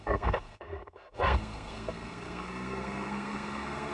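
Small outboard motor on a dinghy running under way, its revs and pitch rising slowly as it accelerates. There are a few short thumps in the first second and a louder burst about one and a half seconds in.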